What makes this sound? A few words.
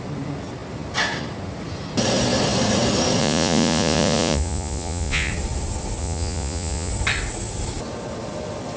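polishing machine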